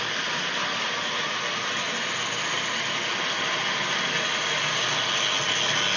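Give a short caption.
Model railway trains running: a steady mechanical whirr and clatter of small electric locomotive motors and wheels on the track.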